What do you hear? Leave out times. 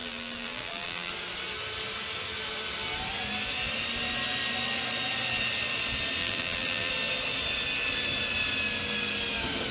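Cordless drill running a step bit through the Impala's steel body panel to open up an antenna hole: a steady motor whine over a rough cutting grind.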